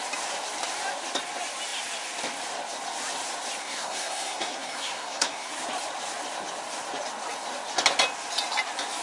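Snails and leeks sizzling in a metal wok over a high gas flame, stirred and tossed with a metal ladle that scrapes and knocks against the wok. There is a steady hiss throughout, with sharp clacks of the ladle now and then, and a quick run of them about eight seconds in.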